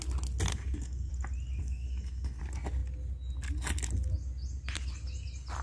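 Outdoor shoreline ambience: a steady low rumble with many scattered short clicks and crunches, like handling and footsteps on gravel, and a few faint bird chirps.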